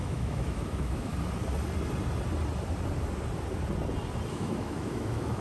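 Riding noise from a moving motorcycle: wind buffeting the microphone in a steady low rumble, mixed with engine and road noise.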